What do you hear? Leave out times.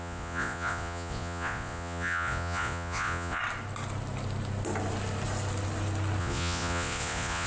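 Sliced onions frying in oil in a metal wok.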